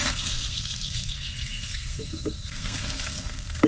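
Dry straw and chicken-coop compost rustling as a gloved hand scoops it from a plastic tub and spreads it over garden soil, over a steady low background rumble. A bird chirps faintly in a quick run early on, and there is a sharp tap just before the end.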